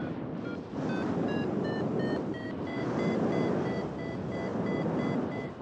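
A flight variometer beeping about three times a second, its tone rising over the first two seconds and then holding high, the sign of the glider climbing. Heavy wind rushes over the microphone underneath.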